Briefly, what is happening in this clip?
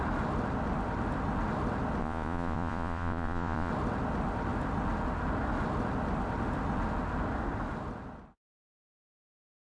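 Steady road noise of a car driving at constant speed: tyre roar and wind rush with a faint hum.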